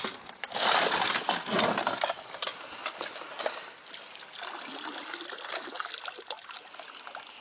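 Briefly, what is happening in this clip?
Hard plastic fishing lures with their treble hooks clattering and clinking in a plastic tackle box as a hand rummages through them.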